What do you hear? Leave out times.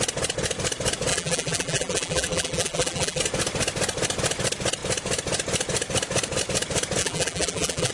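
The Curtiss OX-5 water-cooled V8 aero engine of a 1928 Command-Aire biplane, running at a steady, even speed with a fast, regular train of exhaust beats.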